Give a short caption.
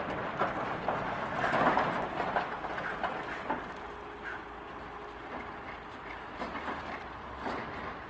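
DAF XF tractor unit's six-cylinder diesel engine pulling away with a loaded curtainsider semi-trailer.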